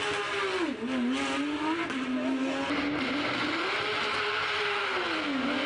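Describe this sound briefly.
Porsche 991.2 GT3 Cup's 4.0-litre naturally aspirated flat-six racing engine revving hard. Its pitch climbs and drops over and over as the car accelerates and shifts gear.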